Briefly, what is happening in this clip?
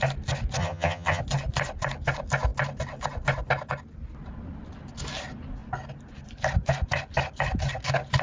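Kitchen knife chopping green peppers and tomatoes on a wooden cutting board.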